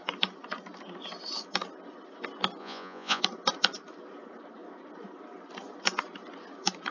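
Computer keyboard typing: quick clicks of keystrokes in three short bursts with pauses between, over a steady hiss.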